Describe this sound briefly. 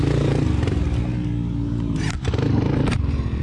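Honda CRF250F trail bike's single-cylinder four-stroke engine running under way, the revs rising and falling again and again as the throttle is opened and shut.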